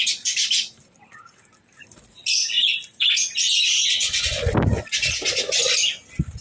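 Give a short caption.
A flock of budgerigars chattering and chirping in dense, rapid warbling.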